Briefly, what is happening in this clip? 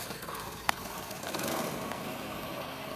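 A motor engine running steadily.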